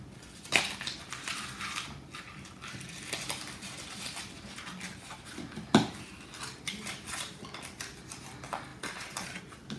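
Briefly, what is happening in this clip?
Small paper squares rustling and crinkling as hands pick them up and push them down onto a metal ticket spike, with scattered sharp clicks.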